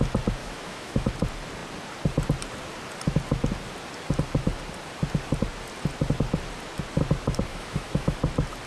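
Underwater clicking from a spearfishing fish call (richiamo) used to draw fish close: short bursts of several quick, low knocks, about one burst a second.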